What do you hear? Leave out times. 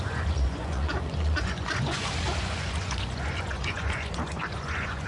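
Ducks quacking: many short calls in quick, irregular succession.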